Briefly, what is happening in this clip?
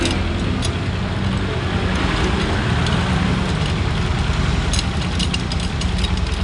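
Steel spokes clicking and jingling against each other, the hub and the rim as they are threaded by hand into a motorcycle wheel, many small metallic ticks in quick irregular succession.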